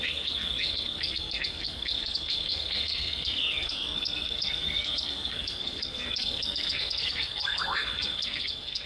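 Nature ambience: a steady high cricket trill with small birds chirping over it, several short chirps a second and a few gliding calls, fading out near the end.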